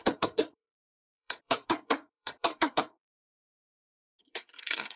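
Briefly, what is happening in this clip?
Small magnetic balls clicking sharply as they snap together one by one, in quick runs of clicks with short pauses between.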